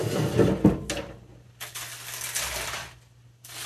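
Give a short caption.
Dried beef jerky being pushed by hand off a dehydrator tray's mesh sheet and dropped onto a metal baking sheet: repeated rustling, scraping swishes and brittle clattering of the stiff strips, with a few sharp clicks. A low steady hum runs underneath.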